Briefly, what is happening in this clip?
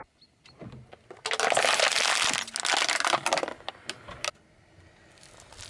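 A car tyre rolling over and crushing small objects on asphalt: crackling and crunching in several separate bursts.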